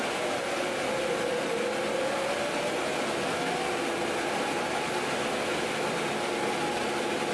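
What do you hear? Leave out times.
Cabin noise of a Proterra ZX5 battery-electric transit bus on the move: steady road and tyre noise under several steady whines from the electric drive and ventilation.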